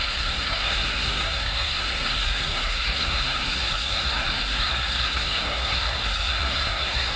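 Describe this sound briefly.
Steady wind rush on a rider's camera microphone from riding a motorcycle at road speed, with a low rumble underneath.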